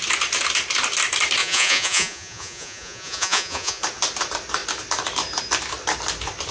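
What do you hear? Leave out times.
Typing on two mechanical keyboards in turn, the older Alienware AW768 and the new Alienware 510K: the 768 is a little more clicky and the 510K a little quieter. Two stretches of rapid key clacking, with sparser, softer keystrokes between them.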